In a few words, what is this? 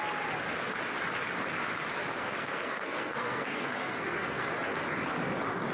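audience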